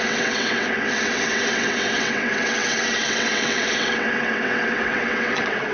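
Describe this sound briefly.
Record Power wood lathe running with a steady hum while a hand-held turning tool is worked against the spinning wooden candleholder.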